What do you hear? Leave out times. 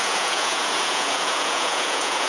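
Steady rush of heavy rain and running floodwater, an even hiss that doesn't change.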